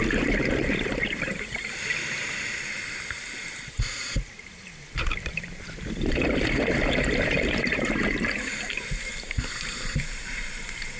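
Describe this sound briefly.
Scuba regulator exhaust.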